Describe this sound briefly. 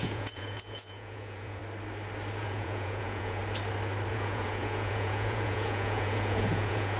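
Metal chair frame being assembled by hand.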